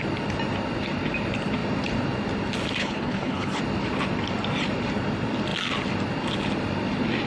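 Close mouth sounds of eating kue ape: chewing with scattered small clicks and a brief crisp bite about six seconds in, over a steady background hum.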